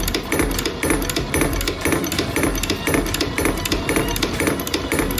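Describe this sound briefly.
Electric Casagrande liquid limit apparatus running its blow test.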